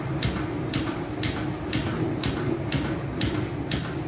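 Chest compressions on a CPR training manikin, with a sharp click about twice a second, about 120 a minute, the rate of 100 to 120 compressions per minute.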